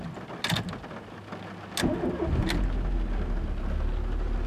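Dacia Duster's engine started with the ignition key, heard from inside the cabin: a few clicks about a second in, a brief crank at about two seconds, then the engine catches and settles into a steady low idle.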